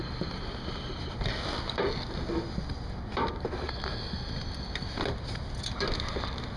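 Scattered light knocks and taps from handling at an aluminium eavestrough, about six spread over several seconds, the sharpest about one and a half seconds in, over low background noise.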